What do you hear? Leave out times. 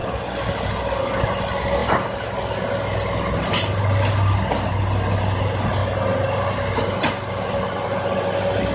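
Skid-steer loader's diesel engine running steadily while it loads tree roots and debris into a tip truck, with about six sharp knocks scattered through.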